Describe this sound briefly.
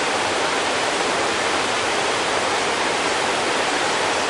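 Mountain stream rushing over rocks into a pool: a steady, even rush of water.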